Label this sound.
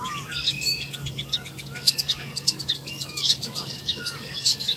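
bird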